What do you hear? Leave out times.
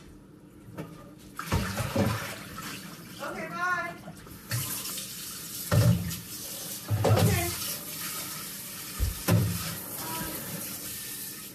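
Kitchen faucet's pull-down sprayer running water into a stainless sink as dishes are rinsed.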